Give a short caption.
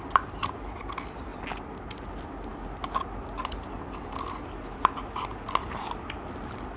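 Close-miked yogurt eating: wet mouth clicks and smacks in irregular clusters, with a wooden spoon scraping inside a plastic yogurt cup.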